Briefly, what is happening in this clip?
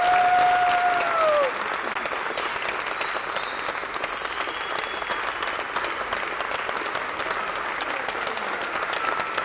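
Theatre audience applauding, many hands clapping steadily.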